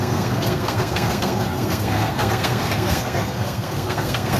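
Small tourist train running at low speed, heard from aboard its open carriage: a steady low engine rumble with light rattling.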